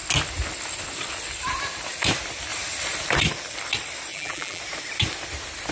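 A handful of sharp, irregular knocks or taps, with a close pair about halfway through the loudest, over a quiet background.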